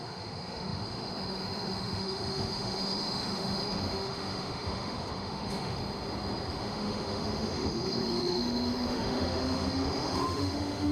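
Bombardier Flexity tram passing close on a curve. Its steel wheels squeal steadily against the rails over the running rumble, growing louder as it draws level.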